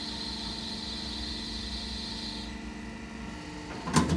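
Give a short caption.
C purlin roll forming machine running, a steady mechanical hum with a high whine that comes and goes.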